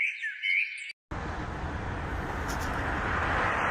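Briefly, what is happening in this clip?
Small birds chirping, many short high chirps overlapping.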